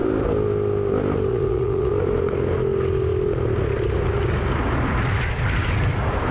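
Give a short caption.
Turbocharged dirt bike engine of a small go-kart under full throttle.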